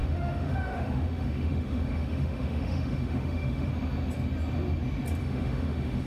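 Steady low roar of a glassblowing studio's gas-fired furnace and its blower running, with a faint constant hum over it.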